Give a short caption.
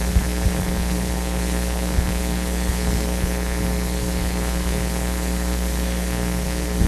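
Steady electrical mains hum.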